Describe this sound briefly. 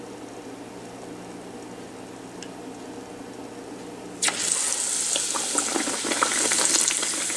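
A batter-coated eggplant slice frying in hot oil in a pan.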